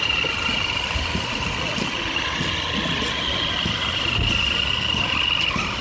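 Electric motor and gearbox of an RC scale crawler whining steadily, the high whine wavering slightly as it drives, with scattered low knocks and crunches and one heavier knock about four seconds in.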